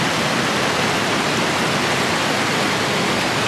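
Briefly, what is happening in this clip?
Steady rushing of flowing water, even and unbroken, with no other sound standing out.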